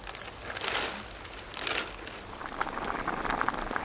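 Pot of pasta water boiling over a campfire, bubbling and popping in a dense run of small ticks from about two-thirds of the way in. Before that come two brief soft rushing noises, about a second apart.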